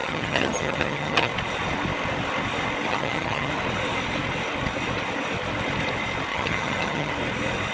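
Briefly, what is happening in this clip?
An engine running.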